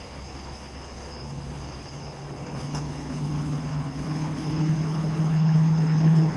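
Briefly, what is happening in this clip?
Cessna 172S Skyhawk SP, a single-engine propeller plane, flying overhead at low altitude.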